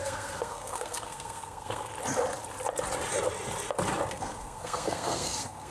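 A spoon stirring a stiff, heavy mash of buckwheat meal, minced meat and broth in an enamelled cast-iron pot: wet scraping and squelching with scattered knocks of the spoon against the pot. The mixture is thickening and takes effort to work.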